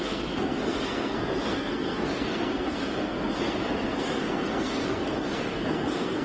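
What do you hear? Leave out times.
A New York City Subway R142 train pulling into an underground station.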